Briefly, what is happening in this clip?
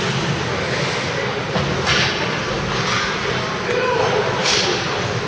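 Indoor ice rink during a youth hockey game: indistinct spectator voices echoing through the arena, with sharp knocks from play on the ice.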